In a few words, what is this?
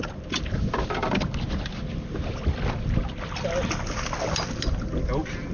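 wind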